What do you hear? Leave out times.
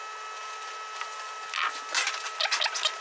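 Wooden stir stick scraping and tapping on a taped board while epoxy is mixed and worked for a knife handle glue-up.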